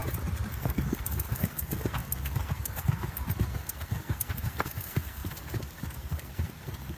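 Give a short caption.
A ridden horse's hoofbeats on the soft footing of a sand arena, growing fainter as the horse moves away.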